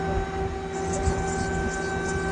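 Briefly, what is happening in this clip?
Mazak Quick Turn Nexus 250-II CNC lathe running, a steady mechanical hum with a whine over it, as its tool turret moves.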